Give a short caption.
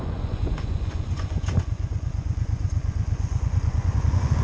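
Motorcycle engine running as the bike rides along at road speed, with wind noise over the microphone.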